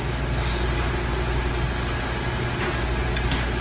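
Small refrigeration compressor of a salad rail cooler running with a steady hum, just topped up with R-134a refrigerant on a unit the technician suspects is low on charge.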